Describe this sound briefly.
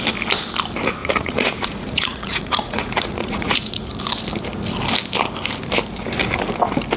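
Close-miked chewing and biting of fries smothered in melted cheese and sauce, and of a cheeseburger: a dense, irregular run of sharp wet mouth clicks and smacks.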